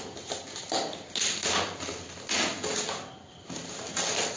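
Clear plastic shrink wrap being torn and peeled off a small cardboard product box: a run of sharp crinkling crackles, thickest in the middle, with one more near the end.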